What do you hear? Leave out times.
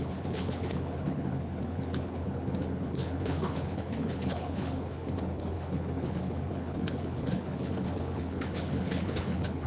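Fiber optic patch cord connectors being plugged and unplugged by hand, giving faint, irregular light clicks and scrapes.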